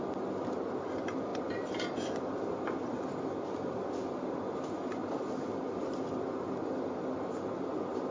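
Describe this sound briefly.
A steady, even rushing noise like a fan.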